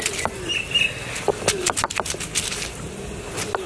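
Peeled garlic cloves being crushed under a stone roller on a flat grinding stone: short bursts of sharp cracking snaps as the cloves split under the stone.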